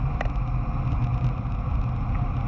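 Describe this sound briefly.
Skateboard wheels rolling fast on asphalt together with wind rushing over the camera, a loud, steady rumble that never lets up.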